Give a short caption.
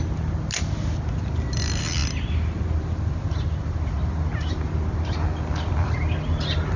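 Birds chirping now and then, short high calls scattered through, over a steady low rumble.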